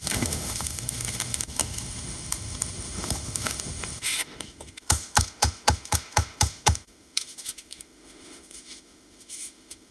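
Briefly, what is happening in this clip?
A quick run of about nine sharp clicks or knocks.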